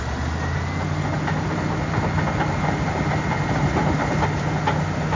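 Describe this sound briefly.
1990 Caterpillar D6H LGP crawler dozer's turbocharged six-cylinder diesel running as the machine drives and turns.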